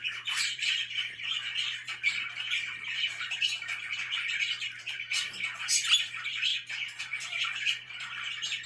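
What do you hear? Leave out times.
Budgerigars chirping and chattering without a break, a busy stream of short squawks and warbles with quick clicks.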